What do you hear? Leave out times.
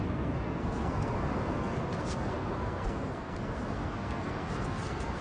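Steady rushing noise of wind and breaking surf on a beach, with a rumble from the wind on the microphone and a few faint clicks.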